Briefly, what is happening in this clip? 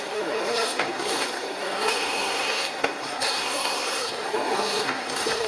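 Landis surface grinder running, its abrasive wheel grinding the bottom face of cast straight edge castings as the table reciprocates, with a steady hum from the spindle.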